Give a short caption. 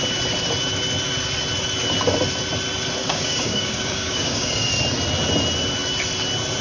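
Power drill spinning a flexible rotary cleaning rod inside a dryer vent duct, a steady mechanical running with a thin high whine.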